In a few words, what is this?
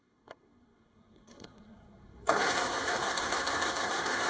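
starter motor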